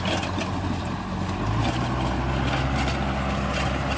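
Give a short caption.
Tractor diesel engine running steadily under load while pulling a ridge-forming plastic-mulch laying machine through the soil, with some clatter from the implement.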